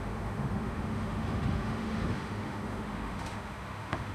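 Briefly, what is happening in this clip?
A basketball bouncing on an outdoor asphalt court.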